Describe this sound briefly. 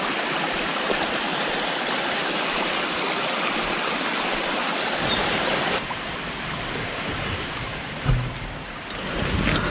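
Flowing stream water, a steady rushing hiss.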